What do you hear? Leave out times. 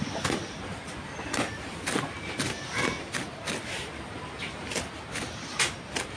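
Broiler chickens pecking at grass and straw.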